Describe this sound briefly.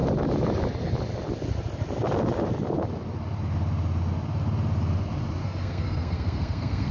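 Motorcycle engine running as the bike is ridden at low speed.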